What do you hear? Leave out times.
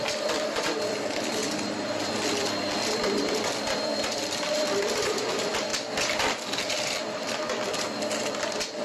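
Vacuum cleaner running steadily over a rug, its motor hum wavering and dipping now and then, with many sharp crackles of crunchy dirt being sucked up.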